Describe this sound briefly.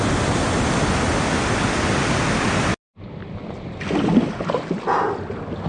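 Steady roar of a big whitewater rapid.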